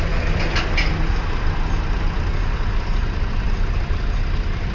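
Heavy diesel truck engine idling, heard from the cab of the BharatBenz 4023, with a steady low rumble. Two short sharp clicks come about a second in.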